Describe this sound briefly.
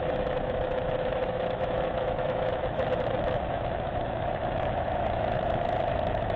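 Motorcycle engine running steadily under way, heard from on the moving bike with road and wind noise.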